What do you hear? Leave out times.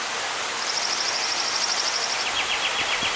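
Wild songbirds singing trilled songs over a steady outdoor hiss.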